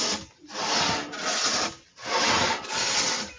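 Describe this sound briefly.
Long two-man pit saw ripping lengthwise through a wooden timber, worked up and down by sawyers above and below.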